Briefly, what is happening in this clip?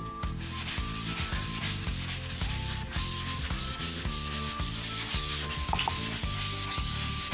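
Melamine sponge scrubbing the enamel of an old cast-iron bathtub: continuous rubbing strokes.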